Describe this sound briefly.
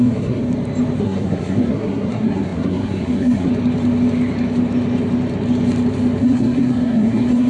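Diesel passenger railcar running steadily at speed, a constant droning engine tone heard from inside the cabin.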